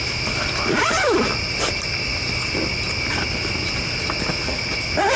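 Steady trilling of crickets. Two short sliding vocal sounds, rising and falling in pitch, come about half a second in and again near the end.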